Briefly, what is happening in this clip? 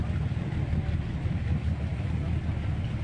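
Engine of a moored party boat idling with a steady low rumble, warming up at the dock, with faint voices around it.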